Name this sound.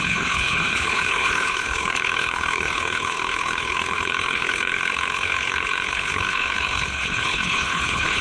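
go-kart engine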